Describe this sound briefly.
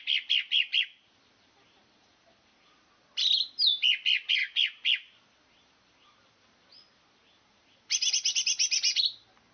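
Cucak ijo mini (lesser green leafbird) singing.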